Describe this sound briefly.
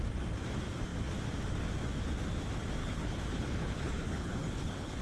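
Loud, steady wind rush over the microphone of a motorcycle at speed, with the motorcycle's engine running underneath.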